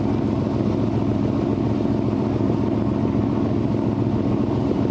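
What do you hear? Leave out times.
Lake cruise boat's engine running with a steady, even drone, heard on board.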